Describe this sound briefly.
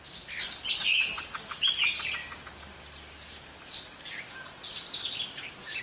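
Red-whiskered bulbuls calling and singing in short, chirpy phrases with sharp high notes, coming in bursts with brief gaps.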